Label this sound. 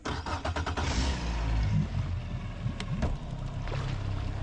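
outboard motor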